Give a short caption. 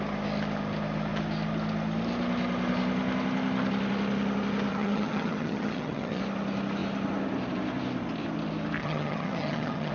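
A camera drone's propellers humming steadily.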